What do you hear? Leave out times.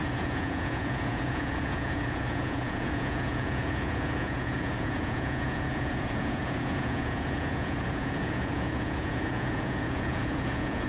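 Large marine diesel engines running steadily in a ferry's engine room: a loud, unchanging drone with a deep hum and a thin high whine over it.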